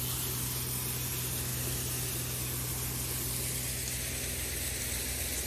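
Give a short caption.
Shaktiman multicrop thresher running steadily while threshing castor, a constant low machine hum with an even rushing hiss of the drum, fan and seed flow.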